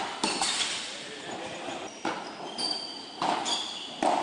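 A padel rally: the ball knocked back and forth by solid padel rackets and bouncing off the floor and walls, about eight sharp knocks with a short echo after each, and a few brief high squeaks in between.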